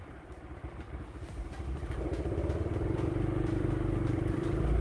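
Motorcycle engine running on the road, getting louder and rising a little in pitch as it speeds up about two seconds in, then holding a steady pitch.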